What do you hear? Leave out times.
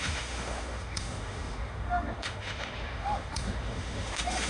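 Small consumer fireworks going off.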